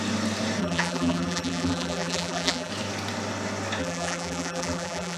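Electric meat grinder running with a steady motor hum while chunks of salted beef and lean pork are fed through its 5 mm plate, with scattered small clicks.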